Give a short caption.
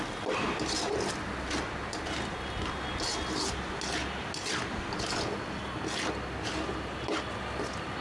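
A spatula scraping and knocking against an aluminium kadai, irregular strokes as frying shallots and garlic are stirred.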